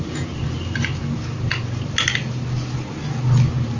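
A few light clicks and taps of plastic and metal parts as the wheel guard is fitted onto the head of an angle grinder, the loudest a double click a little after two seconds.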